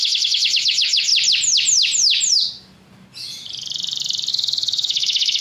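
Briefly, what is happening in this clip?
Domestic canary singing: long phrases of fast trills and rapid falling notes.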